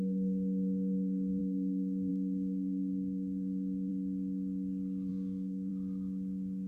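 Crystal singing bowls ringing on after being played: a steady, pure hum of a few low tones that slowly fades.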